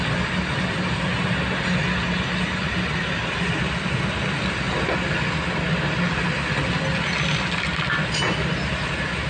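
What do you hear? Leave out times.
Kobelco long-reach excavator's diesel engine running steadily at work, a low rumble, with a few short sharp knocks scattered through it.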